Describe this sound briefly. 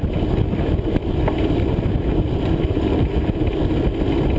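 Steady rumbling noise of a bicycle on the move: wind buffeting the camera microphone together with tyre noise.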